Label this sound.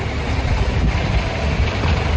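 excavator engine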